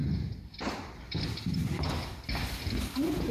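Footsteps on a wooden floor, a handful of hard steps at walking pace. A brief murmur of a voice comes near the end.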